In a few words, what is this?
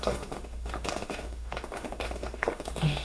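drinking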